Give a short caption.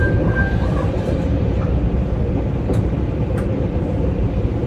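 ICE 4 high-speed train running along the track, heard inside the driver's cab: a steady low rumble with several steady tones over it and a few sharp clicks.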